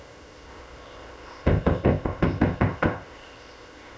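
A quick run of about eight sharp knocks, evenly spaced over about a second and a half, starting a little before the middle.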